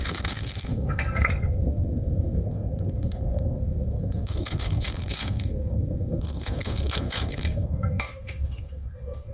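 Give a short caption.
Small knife cutting fresh coriander against a steel plate.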